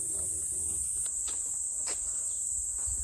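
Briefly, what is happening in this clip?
A steady, high-pitched insect chorus that keeps on without a break, with a few faint clicks underneath.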